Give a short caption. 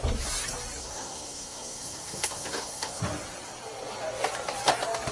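Handling noises from drain-cleaning gear being moved about: scattered knocks and clicks.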